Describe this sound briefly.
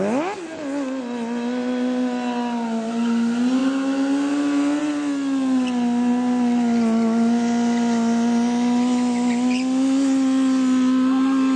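Sport motorcycle engine held at high, steady revs for long stretches during stunt riding, with throttle blips rising and falling in pitch between them.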